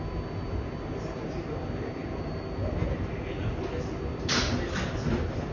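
Interior of an R188 New York subway car: a steady low rumble with a faint high steady whine, which cuts off about four and a half seconds in, where a sudden loud hiss of air comes and fades over about a second as the train stops and readies its doors.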